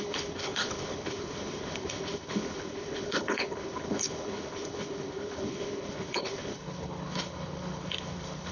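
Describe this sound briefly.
A wooden spoon clicks and scrapes against a glass mixing bowl as the egg-roll fillings are stirred.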